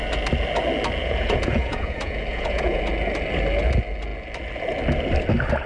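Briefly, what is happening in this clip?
Underwater sound picked up by a camera: a low rumble of moving water with many sharp clicks scattered throughout.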